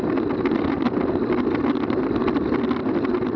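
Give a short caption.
Steady rush of wind and tyre noise from a road bicycle at speed, picked up by a camera mounted on the bike.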